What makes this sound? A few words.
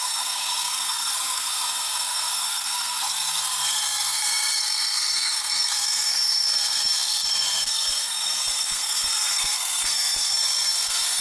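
band saw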